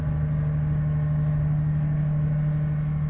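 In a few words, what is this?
ship engine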